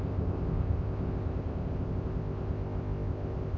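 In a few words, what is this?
boat engine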